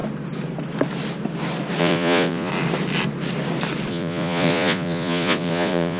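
Small clicks and knocks from a fishing rod and spinning reel being handled, the sharpest click about half a second in, over a faint steady hiss.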